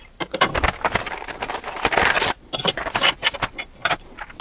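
Irregular clicks and knocks of metal bicycle parts, an aluminium chainring among them, being handled and set down on a tabletop, with a short burst of noise about two seconds in and the loudest knock a little after three seconds.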